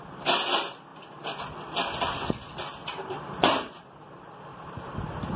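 Background road traffic: a low rumble of vehicles with several short bursts of hissing noise, the loudest about three and a half seconds in.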